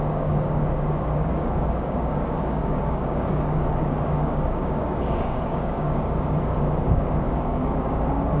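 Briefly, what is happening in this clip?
Odakyu 1000 series electric train running, heard in car DeHa 1311: a steady rumble and low hum.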